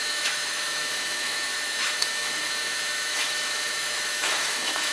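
Steady electrical mains hum and hiss on the recording, with a few faint, short rustles as a book is handled.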